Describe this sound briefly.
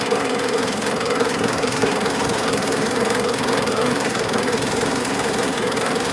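Engine of a wooden passenger river boat running steadily under way, with water and wind hiss.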